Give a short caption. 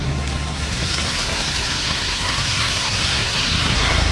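Food deep-frying in a large wok of hot oil, a steady dense sizzle, over a low steady engine hum.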